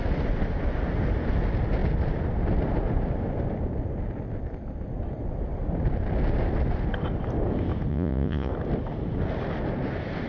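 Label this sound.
wind noise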